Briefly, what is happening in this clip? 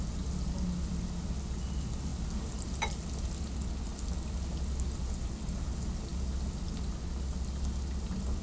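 Battered chicken balls deep-frying in hot oil over low heat: a steady sizzle.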